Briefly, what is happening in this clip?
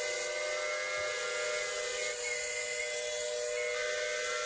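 Many steam whistles on miniature and full-size steam traction engines, all blown at once in one long, loud chorus of several steady pitches.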